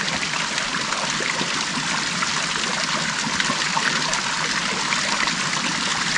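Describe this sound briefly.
Steady trickling of running water, an even hiss with no break.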